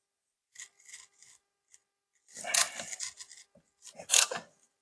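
Wrench straining on a tight bolt on a brake caliper: a few short rasping, grinding scrapes of metal on metal, the loudest about four seconds in as the bolt breaks loose.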